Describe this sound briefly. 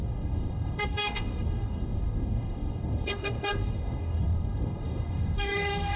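Car horn honking on one steady tone.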